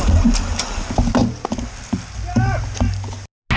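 Wind rumbling on an outdoor microphone beside a bike race, with scattered knocks and short bursts of spectators' voices, cutting off abruptly just before the end.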